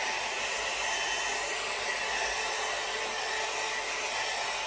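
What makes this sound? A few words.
hair dryer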